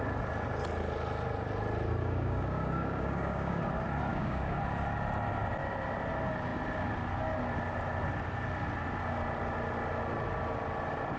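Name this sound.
ATV engine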